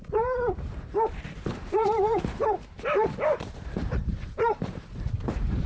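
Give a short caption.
A dog barking repeatedly, about a dozen barks in irregular bursts, some drawn out and others short and quick in pairs.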